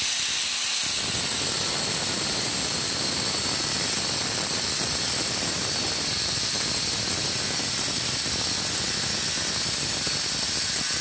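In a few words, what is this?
angle grinder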